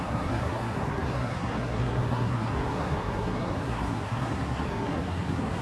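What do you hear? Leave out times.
City street traffic.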